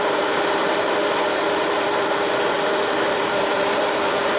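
Car air-conditioner blower running: a steady rushing whir with a steady hum through it.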